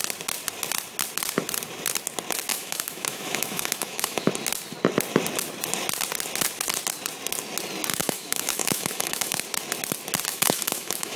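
Ground fountain firework spraying sparks, crackling with a dense, irregular run of sharp pops.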